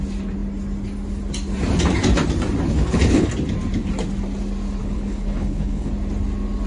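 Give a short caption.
ZiU-682V trolleybus heard from inside, standing with a steady electrical hum.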